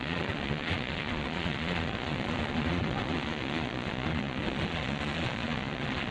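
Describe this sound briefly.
Rough, choppy sea washing and splashing against a concrete breakwater, with wind buffeting the microphone and a faint steady low hum underneath.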